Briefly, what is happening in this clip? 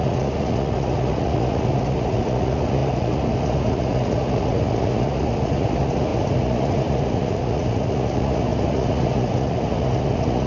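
2005 Ford Ranger's engine idling steadily, heard up close from the open engine bay. The A/C compressor clutch is not yet engaging because the system is low on refrigerant and is being charged.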